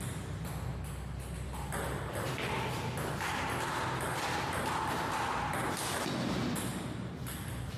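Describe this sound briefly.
Table tennis ball being hit back and forth in rallies: repeated sharp clicks of the ball on the bats and the table, in runs with short gaps between points.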